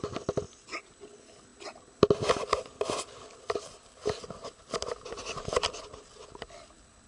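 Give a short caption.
English bulldog snuffling and breathing noisily close up, in short irregular bursts with a few sharp clicks between them.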